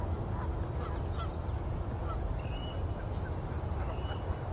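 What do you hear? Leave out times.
Many birds calling at once, a dense and continuous chatter of short honking calls over a steady low rumble.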